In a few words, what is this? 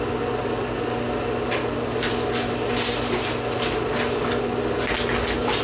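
rummaging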